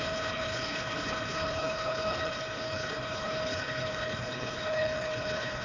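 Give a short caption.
Sanyo Denki 48-volt high-rev cooling fan running slowly, at about a third of its full speed, giving a steady whine. The temperature controller has throttled it down as the monitored temperature falls.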